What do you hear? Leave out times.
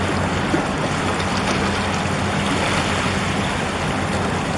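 Container ship passing close by.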